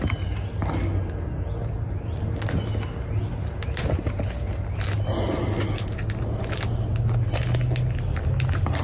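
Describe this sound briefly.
A tape-wrapped cardboard mailing tube being handled and cut open with a small blade: scattered sharp clicks and short scraping rustles, over a low steady hum.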